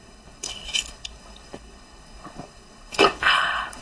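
A person taking a drink: a short sip under a second in, then the cup or glass set down on the desk with a sharp knock about three seconds in, the loudest sound here, followed by a short breathy exhale.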